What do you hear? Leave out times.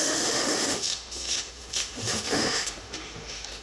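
Close-up eating sounds: wet chewing and mouth clicks.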